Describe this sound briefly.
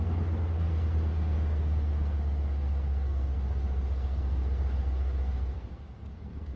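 North American T-6 Texan's nine-cylinder Pratt & Whitney R-1340 radial engine running on the ground with a deep, steady drone.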